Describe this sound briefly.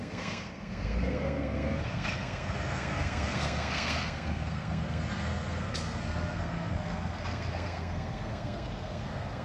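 Roadside traffic: diesel semi-trucks hauling heavy equipment and cars driving past, a steady mix of engine drone and tyre noise that swells as vehicles go by.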